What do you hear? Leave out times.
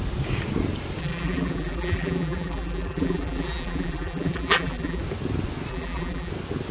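Cat purring low and steady close by as it is stroked.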